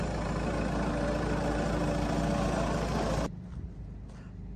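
An engine running steadily, loud and noisy with a steady hum in it; it cuts off suddenly about three and a half seconds in, leaving a quieter low hum.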